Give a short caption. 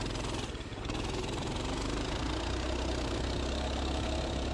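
Pit bike engine running as the bike is ridden through snow, its note rising and falling with the throttle.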